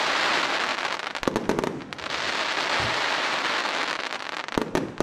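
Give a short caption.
Firework fan cake of 100 shots firing.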